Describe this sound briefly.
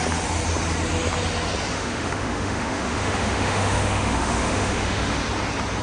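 Road traffic noise on a city street: a steady low rumble of vehicle engines.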